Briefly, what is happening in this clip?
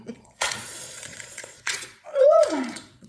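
Plastic-gloved hands breaking apart and peeling cooked seafood shell.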